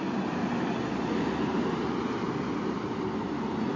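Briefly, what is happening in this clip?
Cat 320D hydraulic excavator's six-cylinder diesel engine running under load with its hydraulics as the arm and bucket dig and swing.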